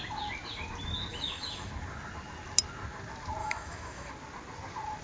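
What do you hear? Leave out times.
Birds chirping.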